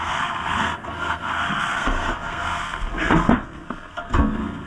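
Hand rubbing and sliding against a cardboard box, then knocks and bumps as the packed contents are moved in it. The loudest is a sharp knock about three and a half seconds in.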